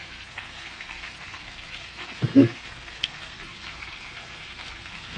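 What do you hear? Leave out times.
A person eating chicken drumsticks: scattered soft clicks and mouth sounds of chewing over a steady hiss.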